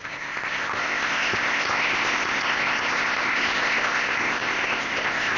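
Audience applause: many hands clapping in a dense patter that swells up over about a second and then holds steady.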